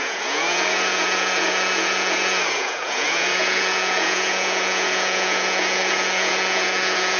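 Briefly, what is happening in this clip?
Stihl two-stroke chainsaw running at full throttle while carving into a small log.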